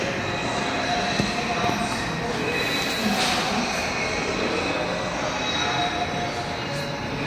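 Steady indoor background noise with a few thin, high steady tones running through it and no distinct events.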